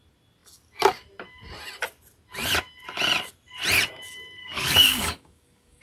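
Small electric RC crawler truck driving in short throttle bursts, its motor and gears whining about six times, each burst rising and falling in pitch.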